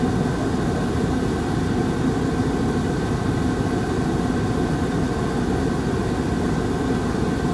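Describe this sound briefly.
Diesel engine of a Hankyu non-step city bus (No. 383) running steadily, heard from inside the bus with a low, even drone and a faint steady whine, without any clear rise or fall in revs.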